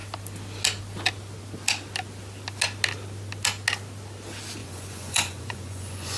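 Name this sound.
toy lock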